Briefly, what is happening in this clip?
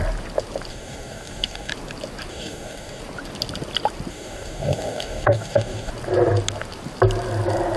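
A band-powered speargun firing underwater.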